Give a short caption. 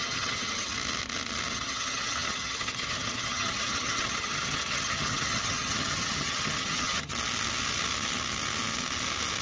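Shop background with a faint steady tone and one click.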